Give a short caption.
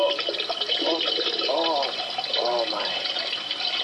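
A long, steady stream of liquid splashing: a comically prolonged pee.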